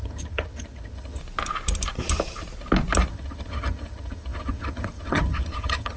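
Sharp plastic clicks and knocks as a small white plastic part is handled and pushed into place inside the dryer's cabinet. There is a cluster of light clicks, two firmer knocks around the middle, and the loudest knock near the end.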